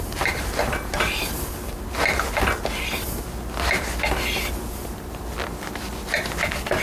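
Kitchen knife sawing through a bagel on a wooden cutting board: faint scratchy crackle of the crust with scattered sharp clicks and taps, the loudest a little after two seconds and near four seconds in.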